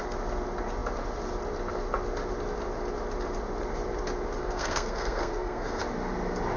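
White-tailed deer eating food from a hand: faint crunching and light clicks, one a little louder about four and a half seconds in, over a steady low hum.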